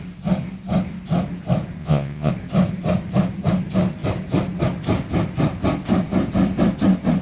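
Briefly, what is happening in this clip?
DR class 52 two-cylinder 2-10-0 steam locomotive working a train past.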